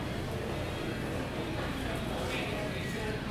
University of Colorado Boulder, University Memorial Center - Morning Daze
CO, USA, 4 February 2013